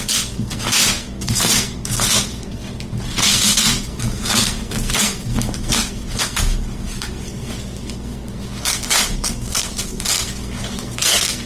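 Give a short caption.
Hook-and-loop (Velcro) straps being ripped apart in quick, short, scratchy tears, in runs of several rips with brief pauses between.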